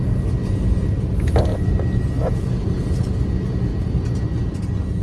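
Steady low rumble of a jet airliner's cabin before takeoff: engines and air system running. A few faint knocks come through, with a sharper thump near the end.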